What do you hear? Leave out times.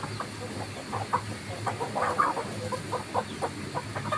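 Roosters and hens clucking while foraging: a steady run of many short clucks, with a few louder ones among them.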